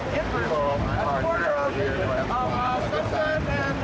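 A man's voice talking, too unclear to make out words, over a steady low background rumble.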